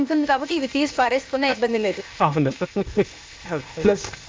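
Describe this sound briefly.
Talking over chopped onions sizzling in hot oil in a frying pan as they are stirred with a spatula.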